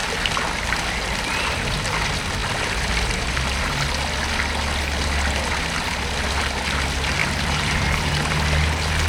Fontaine Honfleur
Fontaine intermédiaire entre les deux deux lavoirs Saint Léonard à Honfleur (Calvados)